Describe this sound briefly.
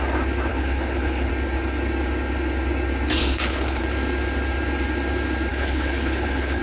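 TIG (GTAW) welder running: a steady electrical hum with a thin whine and hiss.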